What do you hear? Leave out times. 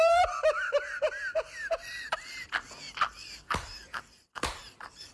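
A man laughing hard. It opens with a high-pitched shriek.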